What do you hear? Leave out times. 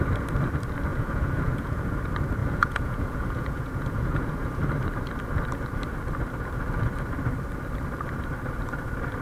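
Suzuki XF650 Freewind's single-cylinder engine running at a steady cruise of about 45–55 km/h, mixed with wind and road noise on a chest-mounted action camera's built-in microphone.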